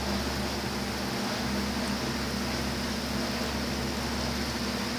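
Steady machine hum with a hiss, running evenly without a break.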